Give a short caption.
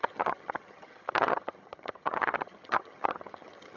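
Wind buffeting the microphone in irregular gusts while riding a Catrike 700 recumbent trike along a paved trail, mixed with short clicks and rattles from the ride.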